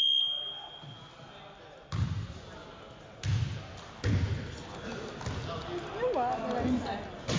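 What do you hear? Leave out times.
A basketball bouncing on a hardwood gym floor.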